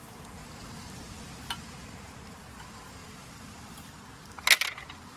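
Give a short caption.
A propane stove burner head being screwed onto a small green propane cylinder, its metal fitting clicking faintly now and then.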